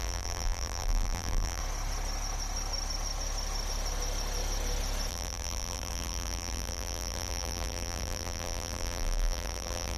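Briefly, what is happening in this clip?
MAN TGX 26.400 truck's inline six-cylinder diesel engine idling steadily, with a steady high-pitched whine above the low engine note.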